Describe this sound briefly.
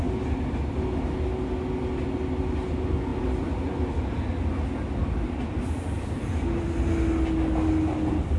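Fukuoka City Subway 2000 series train with IGBT inverters, running along the line as heard from inside the car: a steady rumble from the wheels and running gear.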